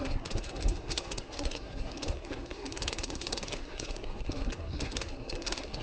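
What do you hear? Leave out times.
Bicycle rattling hard over cobblestones, a fast jittery clatter of tyres and frame.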